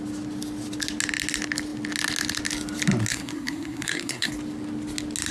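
Plastic figure parts creaking, clicking and scraping in three short bursts as a swappable face piece is pressed hard into an action figure's head but will not seat flush.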